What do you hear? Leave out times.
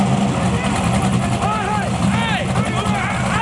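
Rock bouncer buggy's engine idling steadily with a low rumble.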